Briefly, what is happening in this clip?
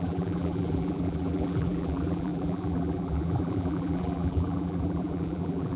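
Motorised wooden fishing boats' engines running steadily as the boats pass, a continuous mechanical drone with a low, uneven pulsing.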